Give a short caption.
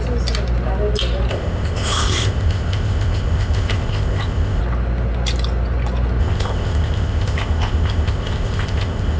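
A man biting into and chewing a mouthful of cheeseburger (Burger King Cheese Whopper Jr.): faint wet chewing with scattered sharp mouth clicks.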